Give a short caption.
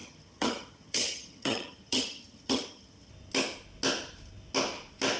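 Kitchen knife chopping into a coconut's fibrous husk to peel it.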